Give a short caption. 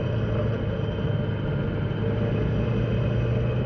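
Motorcycle engine running at road speed, heard from on the bike over steady noise.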